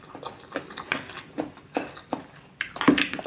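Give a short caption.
Mukbang eating sounds: wet chewing and mouth smacks, with a metal spoon clicking and scraping against a plastic bowl of rice and sayur asem soup, in an irregular run of short clicks.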